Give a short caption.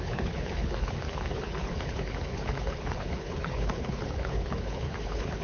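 Steady rain falling on apple trees in leaf, with scattered drop ticks over a constant low rumble.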